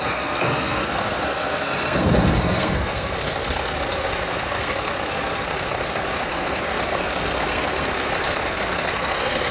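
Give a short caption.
Scania R560 tipper truck's V8 diesel engine running steadily while the hydraulically raised tipper body is lowered.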